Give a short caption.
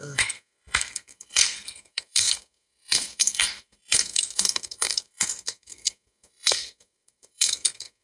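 Hard hammerstone striking the edge of a flint hand-axe blank: a long, irregular series of sharp stone-on-stone clicks and knocks. This is direct percussion roughing out the biface and knocking off excess flint.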